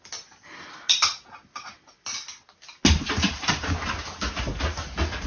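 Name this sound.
dog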